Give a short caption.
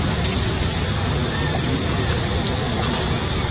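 A steady, high-pitched insect drone runs over a low background rumble, with a few short clicks scattered through.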